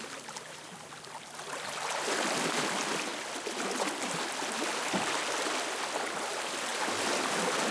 pope sailing wake
wake of a metallic sailing barge, low speed, close up.
Recorded at the pope.
small waves.
No motor
Arcachon, France, 2021.
Recorded with schoeps MS
recorded on Sounddevice 633
waves, sea, fifeld-recording, water, movement, stern